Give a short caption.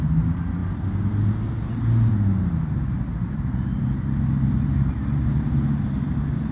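A motor vehicle's engine running with a low hum.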